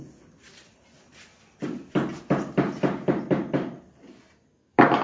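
A fast run of hammer knocks, about four blows a second for two seconds, followed by a louder, harsher burst of noise near the end.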